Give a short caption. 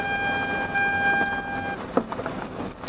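Road and wind noise inside a moving car.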